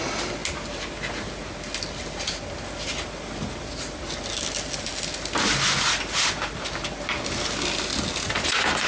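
Protective paper being peeled back from the sticky adhesive surface of a diamond-painting canvas: faint rustling and crackling of paper, with a sharp tick about eight and a half seconds in and a run of small crackles after it.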